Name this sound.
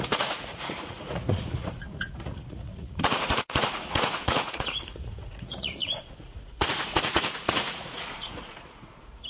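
handgun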